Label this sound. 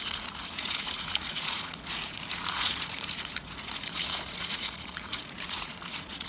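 liquid pouring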